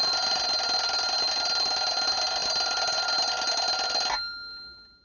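Alarm clock bell ringing steadily, then cut off with a click about four seconds in, the ring dying away over the next second.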